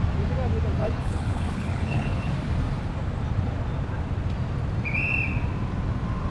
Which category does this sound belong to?
Soundscapes > Urban